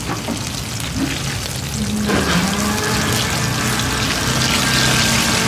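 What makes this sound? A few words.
frying oil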